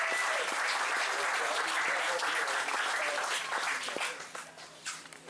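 Audience applauding, dense at first, then dying away about three and a half seconds in to a few last scattered claps.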